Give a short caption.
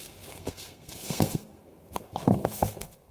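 Phone-handling noise: fingers brushing, rubbing and tapping against the phone, scattered soft rustles and clicks.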